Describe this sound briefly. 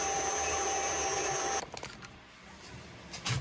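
Small metal lathe running with its four-jaw chuck spinning.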